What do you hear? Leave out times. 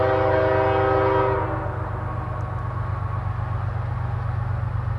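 Horn of a CSX freight train's lead GE diesel locomotive sounding the grade-crossing signal: two long blasts, a short one.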